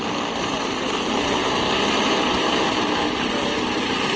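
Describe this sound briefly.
Engines of a twin-engine radio-controlled model warbird, built as a Grumman F7F Tigercat replica, running as it taxis on grass.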